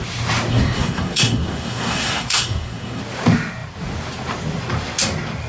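Padded chiropractic table creaking and shifting under a heavy patient as he rolls onto his side, with four sharp clicks spread through it, the loudest about two seconds in.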